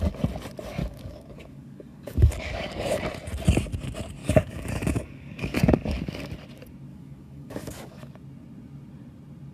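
Handling noise from a phone being held and moved close to its microphone: irregular rubbing, scraping and crinkling with several sharp knocks, going much quieter after about seven seconds apart from one last knock.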